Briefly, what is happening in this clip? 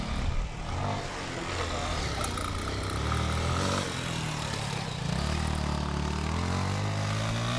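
Off-road motorcycle engine revving up and down as the bike rides a motocross course.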